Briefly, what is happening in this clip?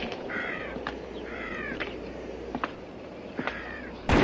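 Film soundtrack: bird calls repeat faintly several times over a quiet hush.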